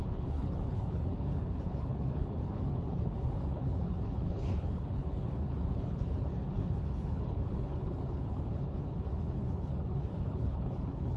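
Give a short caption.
Steady low rumble inside a moving car's cabin: tyres rolling on asphalt and the engine running at cruising speed.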